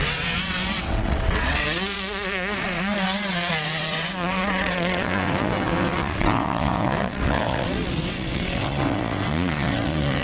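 Motocross dirt bike engines revving hard, their pitch rising and falling quickly with the throttle, more than one bike heard at once.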